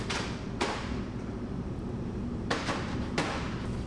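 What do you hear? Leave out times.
Steady hum of commercial kitchen equipment, with scattered clicks, taps and short scrapes of a metal spatula against a stainless steel bowl as cream cheese is spread onto bagels.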